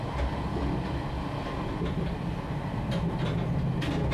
新北市汐止區, Taiwan - Inside the train compartment
Inside the train compartment, Train compartment connecting channel, Zoom H2n MS+XY